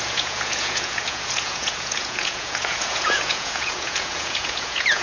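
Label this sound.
puppies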